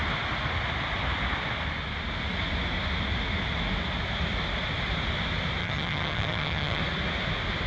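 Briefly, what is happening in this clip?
Waterfall rushing steadily, a continuous even noise of falling water picked up by a phone microphone.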